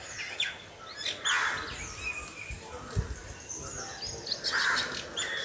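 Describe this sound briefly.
Birds chirping.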